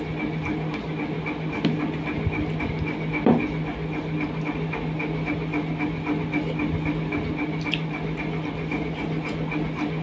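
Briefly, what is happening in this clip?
A hand mixing rice and curry on a steel plate and picking up food.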